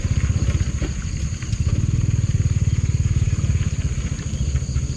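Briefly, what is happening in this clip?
Wind buffeting the microphone.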